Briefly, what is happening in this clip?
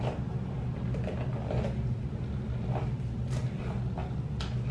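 Hairbrush strokes through a section of coily 4c natural hair.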